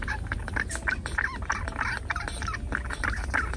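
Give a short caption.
Baby monkey suckling milk from a plastic feeding bottle: a fast, irregular run of small sucking clicks, faint and continuous.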